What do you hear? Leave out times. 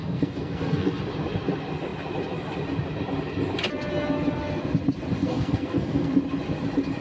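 Express passenger train running at speed, its wheels clattering over the rail joints under a steady rumble, heard from an open window inside the coach.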